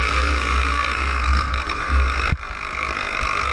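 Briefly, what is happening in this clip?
Racing kart engine heard from onboard at speed, its pitch rising and falling as it runs around the oval, with a few brief drops in level. A heavy rumble of wind buffets the microphone underneath.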